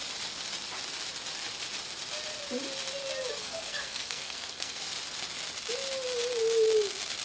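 Heavy rain falling steadily, a dense even hiss. A person's drawn-out voice sounds twice over it, about two seconds in and again near the end.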